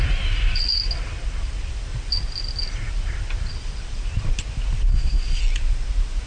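Low, uneven wind rumble on the microphone, with a few short high-pitched insect chirps near the start and a couple of faint clicks later.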